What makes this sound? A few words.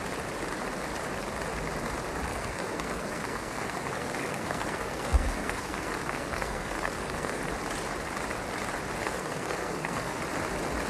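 audience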